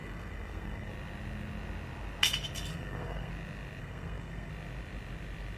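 A quick cluster of small, sharp plastic-and-metal clicks about two seconds in, from a USB Bluetooth dongle being handled and fitted to a USB plug. A faint steady hum lies under it.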